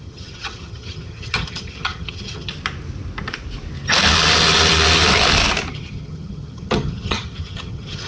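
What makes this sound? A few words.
power tool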